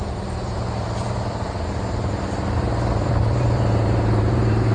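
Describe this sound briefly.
A steady low machine hum, an engine or motor running, slowly growing louder.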